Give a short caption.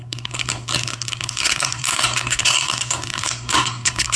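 Thin plastic water bottle and rubber balloon being handled and squeezed: a run of small irregular crinkles and clicks, over a steady low hum.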